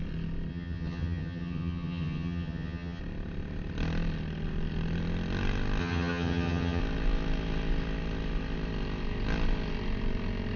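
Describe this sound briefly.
Trail motorcycle engine running under way on a rough dirt track.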